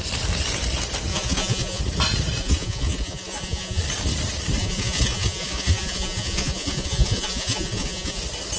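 Sliced onions, green chillies and curry leaves sizzling steadily in hot oil in a stainless steel pot as they go in on top of the fried tempering seeds and dals. A steel ladle stirring them gives a few brief clinks against the pot.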